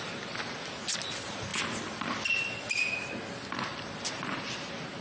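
A tennis ball bounced on an indoor court several times before a serve, as a string of short, sharp knocks. Two brief high squeaks come in near the middle.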